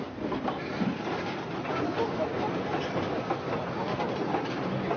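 Narrow-gauge train cars rolling along the track, heard from aboard: a steady rumble of running gear with irregular clicking and clacking of wheels on the rails.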